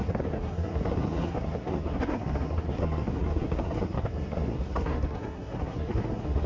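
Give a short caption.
Side-by-side UTV engine running at speed while driving, with heavy wind rush on the microphone.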